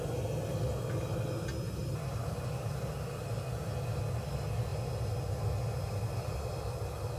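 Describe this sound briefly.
Gas burner of a small crucible melting furnace running with a steady rushing noise.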